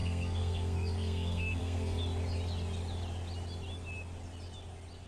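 Birds chirping and twittering in quick, varied notes over a steady low hum, the whole sound fading out toward the end.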